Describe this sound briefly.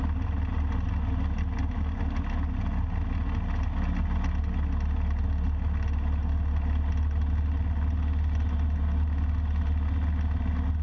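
Motorcycle riding along at a steady speed, engine running, with a heavy, constant low wind rumble on the microphone.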